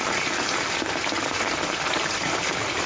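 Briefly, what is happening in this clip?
Water pouring from bamboo spouts and splashing into shallow cement-lined pond basins: a steady hiss of falling water. It changes abruptly in tone several times.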